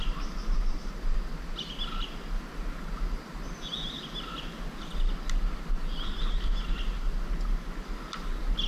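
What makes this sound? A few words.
bird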